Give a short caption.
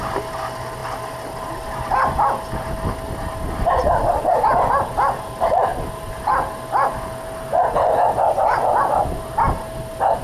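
A dog barking repeatedly in quick runs of barks, over a steady faint whine.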